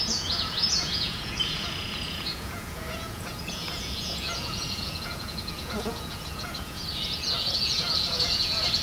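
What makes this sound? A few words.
bird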